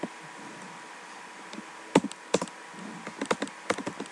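Typing on a computer keyboard: a couple of keystrokes at the start, a pause of almost two seconds, then an uneven run of keystrokes in the second half.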